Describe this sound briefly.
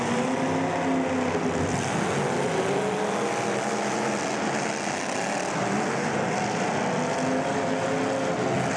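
Engines of several demolition derby cars running and revving up and down at once, loud and continuous.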